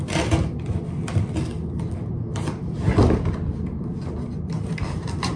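Scissors cutting through corrugated cardboard: a run of irregular snips and crunches.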